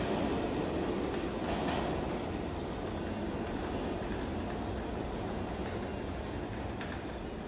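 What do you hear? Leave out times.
New York City subway train of R68A cars running past the platform in an underground station: a loud, steady wheel-and-rail rumble with clacking over the rail joints.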